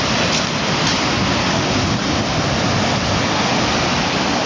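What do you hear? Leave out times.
Surf breaking on a sandy beach, a steady rush of waves, with wind rumbling on the microphone.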